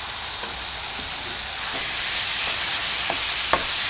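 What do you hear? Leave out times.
Onions, peppers and tomato paste sizzling in a stainless steel skillet while a wooden spatula stirs and scrapes the pan, with scattered knocks of the spatula.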